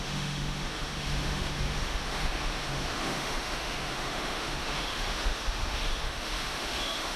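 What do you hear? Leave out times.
Waves breaking and churning in a rough inlet, with wind on the microphone.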